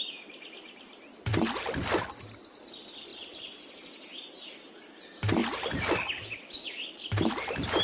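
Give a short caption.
Birds chirping and singing in quick runs of high notes.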